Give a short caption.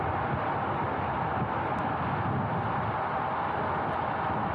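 Steady rush of wind and road noise on the microphone of a road bike moving at about 39 km/h. The sound is even throughout, with no changes or breaks.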